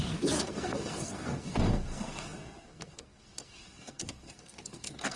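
A person getting into a small hatchback's driver's seat, with clothing and seat rustling, then a car door shutting with a thud about one and a half seconds in. After it come a few faint clicks of hands fiddling under the steering column.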